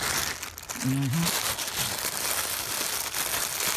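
Clear plastic wrapping crinkling and rustling as hands handle a packaged item taken from a cardboard box, with many small crackles throughout. A brief muffled hum from a person about a second in.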